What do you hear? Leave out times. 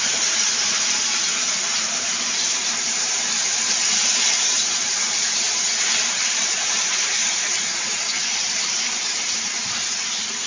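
Batter-coated potato slices sizzling as they shallow-fry in hot mustard oil in a frying pan: a steady, even hiss that slowly gets quieter, with a few faint clicks as slices are laid in.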